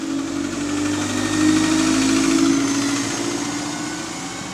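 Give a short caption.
Single-deck bus engine running and pulling away from a stop, an engine that is said to have a rod knock.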